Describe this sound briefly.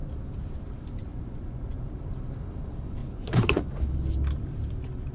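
Vehicle engine running, heard from inside the cabin as a steady low rumble.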